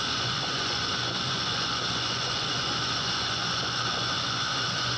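Pot of meat at a rolling boil: a steady bubbling hiss with a few faint light taps. This is the first short boil that brings up the scum of curdled protein and blood, before that water is poured off.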